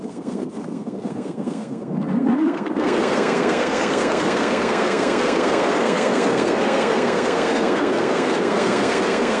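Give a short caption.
Wind rushing over the microphone with the running noise of a vehicle moving along a road.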